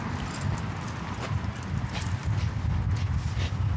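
A pit bull hanging on a rope tug hung from a tree, tugging: faint uneven low grunting that swells in the second half, with scattered short clicks and rustles from the rope and her paws on the grass.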